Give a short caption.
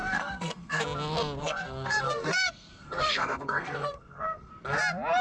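A flock of Canada geese honking, many calls overlapping.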